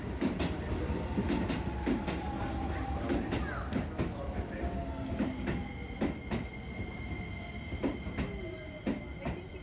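Stainless-steel commuter train running into a station platform. Its wheels click over the rail joints in an uneven run, under a whine that falls slowly in pitch. From about halfway through, a high steady squeal joins in.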